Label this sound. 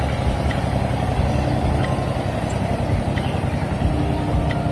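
boat engine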